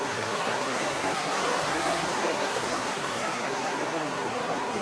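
Steady rushing of flowing river water, an even noise with no separate events.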